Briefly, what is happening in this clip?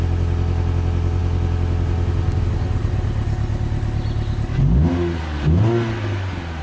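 Car engine, a 2005 Mini Cooper's four-cylinder, running at a steady idle.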